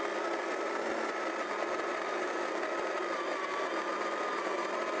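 Philips Saeco electric burr grinder running steadily at its finest grind setting, grinding coffee beans: a steady motor whine over the even hiss of the grinding.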